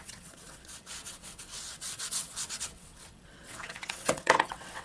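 Anti-static embossing buddy, a powder-filled fabric pouch, rubbed in quick repeated strokes over cardstock to stop embossing powder clinging where it isn't wanted before heat embossing. A few sharper clicks come near the end.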